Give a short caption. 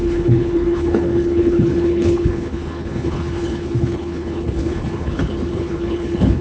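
Steady electrical hum inside a Solaris Trollino 18 trolleybus standing at a stop, one constant tone over a low rumble, with a few brief knocks.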